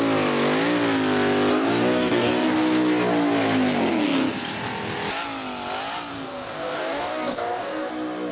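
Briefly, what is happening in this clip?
Drag-race car engines revving hard, the pitch swinging up and down again and again.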